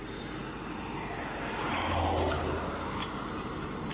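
Steady engine and traffic noise, with a road vehicle passing close about two seconds in, its low hum swelling and then fading.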